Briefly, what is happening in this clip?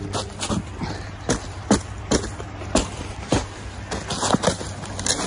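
Footsteps in shallow snow over twigs and dry leaves.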